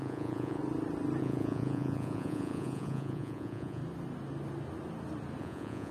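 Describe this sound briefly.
Road traffic on a city street.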